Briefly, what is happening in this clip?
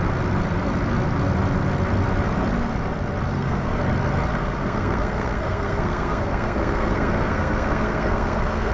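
Electric bike riding at speed: a steady hum-whine from the drive and tyres over wind rush.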